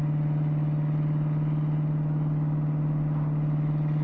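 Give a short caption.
TVR Chimaera 450's V8 engine and exhaust on the move, picked up by a microphone on the outside of the car at the number plate.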